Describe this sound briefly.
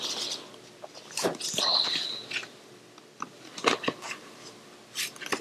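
Eyeshadow palettes being handled: scattered soft clicks, taps and rustles as cardboard palette cases are moved, set down and picked up.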